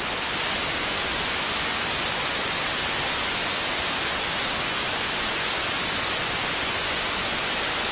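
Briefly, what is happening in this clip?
Loud, steady static hiss from an analog FPV video receiver with no signal: the picture shows only snow and a blue screen.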